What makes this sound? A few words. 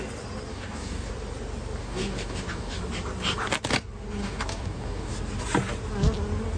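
honeybees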